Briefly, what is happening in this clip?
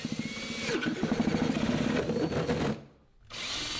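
Cordless drill boring holes through a plastic kayak hull.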